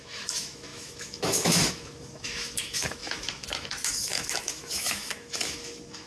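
Shiny plastic sauce pouch crinkling as it is picked up and handled, with many small crackles and a louder rustle near one and a half seconds in.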